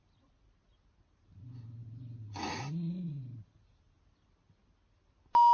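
A low, drawn-out wordless vocal sound lasting about two seconds, rising and then falling in pitch, with a brief hiss in the middle. Near the end comes a short, very loud, steady one-pitch beep.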